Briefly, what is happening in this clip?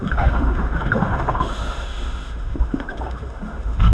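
Scuba diver breathing through a regulator underwater.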